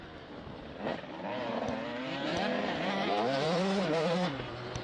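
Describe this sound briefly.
85 cc enduro motorcycle engine heard from on board while riding, revving up and dropping back again and again as the rider accelerates and eases off through the course, with a few loud full-throttle pulls.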